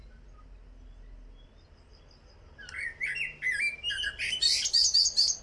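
Common blackbird singing one phrase about two and a half seconds in: a quick run of warbled notes that ends in a louder, high twitter.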